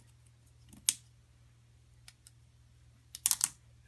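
Plastic shrink-wrap on a hardcover sketchbook being slit and picked at with a craft knife: small crinkly clicks, one sharp click about a second in and a quick cluster of clicks near the end.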